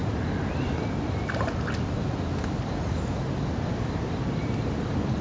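Steady outdoor background noise by the water, with a few faint clicks about one and a half and two and a half seconds in.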